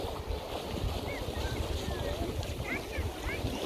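Wind buffeting the microphone in an uneven low rumble, over small lake waves lapping at the shore.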